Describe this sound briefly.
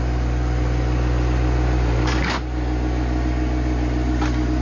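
A Yanmar compact tractor's diesel engine runs steadily.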